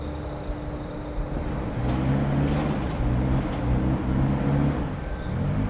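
A motor vehicle's engine running and revving up and down in pulses for a few seconds, over a steady hum and whine.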